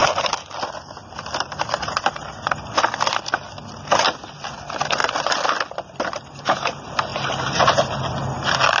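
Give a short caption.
Cardboard box and clear plastic packaging of a small vinyl toy figure being handled and pulled apart, with repeated crackling, crinkling and scraping of the plastic as the figure's tail is worked free of the plastic insert.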